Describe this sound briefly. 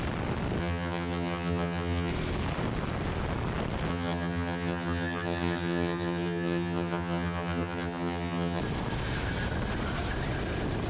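Gasoline go-kart engine running hard through a lap, its revs rising and falling with the corners, with wind noise on the helmet-mounted microphone.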